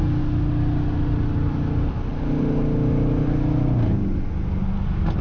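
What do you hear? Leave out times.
Dodge Charger R/T's 5.7 L Hemi V8 exhaust heard from inside the cabin while cruising, with its active exhaust valves held open in Track mode. The engine note steps in pitch several times as the automatic transmission changes gear.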